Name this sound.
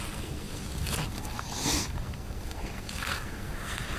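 knife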